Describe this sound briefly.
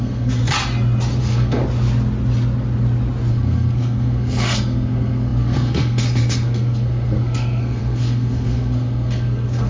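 Kitchen work noise: a steady low machine hum with scattered sharp knocks and clicks of things being handled, about half a dozen over the stretch.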